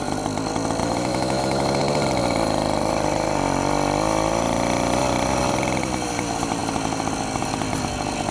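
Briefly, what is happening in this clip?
A homebuilt motorized bicycle's 60cc two-stroke engine runs under way, its pitch rising and falling with the throttle.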